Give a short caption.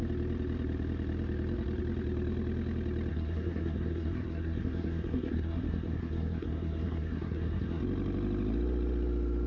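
Sport motorcycle engine running steadily while riding.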